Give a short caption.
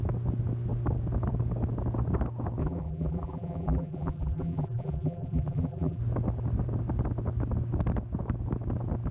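30 hp outboard motor running at a steady speed, pushing an aluminium boat along, with wind buffeting the microphone and water rushing against the hull.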